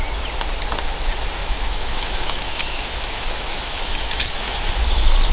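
Low wind rumble on the microphone, with sharp clicks and clinks as rainfly clips are unhooked from a tent pole: a few about halfway and a quick cluster about three-quarters through.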